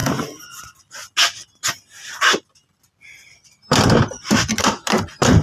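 Car door being handled: a few light knocks and clicks, then a quick run of louder thumps about three and a half seconds in.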